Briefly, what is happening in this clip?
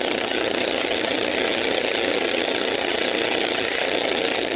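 Tomy Aero Spider electric motor and Lego Technic gear train of a remote-control four-wheel-drive car running, a steady whirring clatter of plastic gear teeth.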